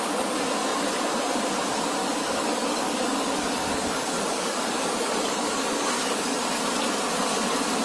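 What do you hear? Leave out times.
Mountain stream water rushing over rocks, a steady, unbroken sound.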